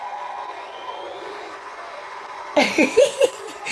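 A quiet stretch of room tone, then, about three seconds in, a woman breaking into a short burst of laughter.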